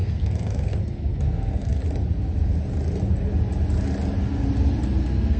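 Keys of a Dell Latitude 7275's detachable keyboard being pressed in quick runs for a key test, giving many soft, irregular clicks over a steady low background hum.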